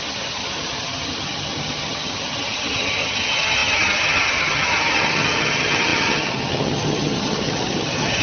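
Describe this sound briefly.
Automatic jelly-cup feeding and packaging machine running: a steady mechanical whir with a high hiss that comes and goes.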